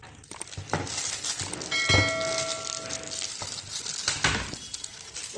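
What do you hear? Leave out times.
Clear plastic wrapping on a mouse-and-rat glue board crinkling as hands handle and peel it.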